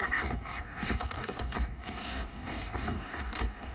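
Scattered light clicks and knocks of plastic interior trim and tools being handled in a car's stripped centre console, with one sharper knock about three and a half seconds in.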